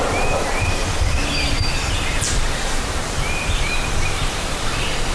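Spring woodland ambience: a low rumble of wind on the microphone, with a bird's short arched chirps repeating through it.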